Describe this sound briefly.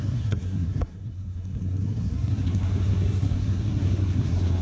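ATV engine running steadily close by, a low, even hum with no change in speed.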